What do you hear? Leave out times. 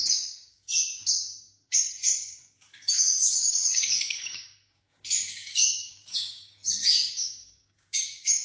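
Pet lovebirds chirping.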